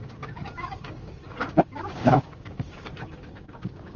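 Birds calling in short chirps, with two louder calls a little before and just after two seconds in, the second the loudest.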